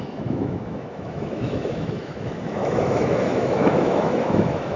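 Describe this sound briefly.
Sea waves washing and breaking over the shore rocks, with gusting wind buffeting the microphone.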